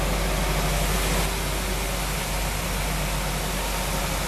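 Military truck engine running steadily with a low, even hum.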